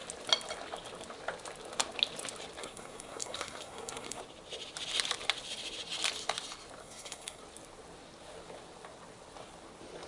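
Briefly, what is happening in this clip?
Raw flour-dusted meatballs pushed off a ceramic plate with a plastic spoon into a pot of simmering broth. A few light clicks of spoon and plate come first.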